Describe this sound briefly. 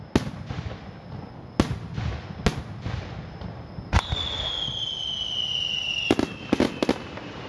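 Aerial fireworks shells bursting overhead: sharp bangs at irregular intervals.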